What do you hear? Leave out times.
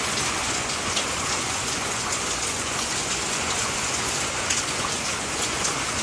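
Steady rain falling on a shingled roof and broad leaves, an even rushing patter with scattered sharper drop ticks.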